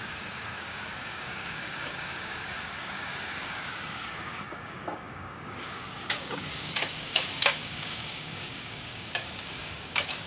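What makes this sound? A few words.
frying pan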